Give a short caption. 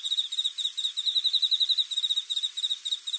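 An insect trilling.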